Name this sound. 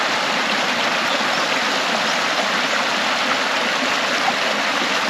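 stream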